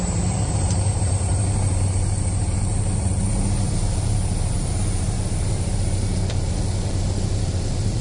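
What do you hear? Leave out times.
Single-engine floatplane's turboprop and propeller running steadily, heard from inside the cabin while the plane taxis on the water.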